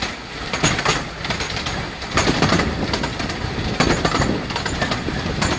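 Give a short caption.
Narrow-gauge steam train on the move, heard from a carriage window: a continuous running rumble with the wheels knocking and clattering irregularly over the rail joints.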